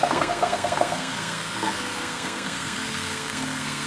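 Wooden spoon stirring diced onion and jalapeño in a frying pan of butter and oil, with quick light scrapes in the first second, then a faint steady sizzle.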